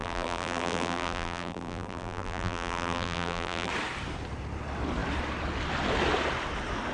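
Small Lake Ontario waves washing onto the shore, three surges a few seconds apart, with wind rumbling on the microphone.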